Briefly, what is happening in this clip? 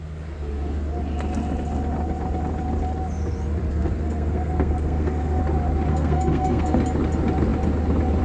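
Komatsu crawler excavator's diesel engine working hard as the machine climbs past on its tracks.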